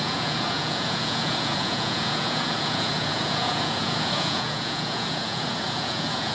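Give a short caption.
Steady rushing noise of fire apparatus at work: fire truck engines running their pumps while a stream of water sprays from an aerial ladder onto the burned house.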